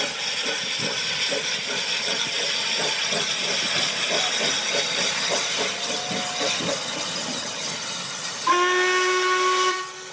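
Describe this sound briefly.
Narrow-gauge steam locomotive of the 2 ft 6 in Welshpool and Llanfair Light Railway: a steady hiss of steam.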